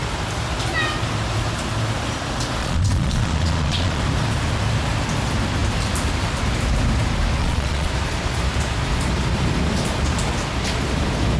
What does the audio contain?
Soundscapes > Nature
Thunderstorm From Outdoors On Balcony With Traffic
This was recorded fairly near a main road and airport (and loads of cats so theres a few meows in there)